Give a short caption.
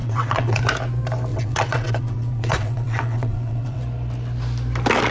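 Hard plastic cup lids and tumbler parts clacking as they are handled and tossed into a kitchen trash bin.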